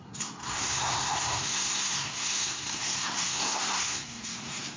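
Aluminum foil crackling and rustling as a sheet is pulled from its box and handled, loudest near the end.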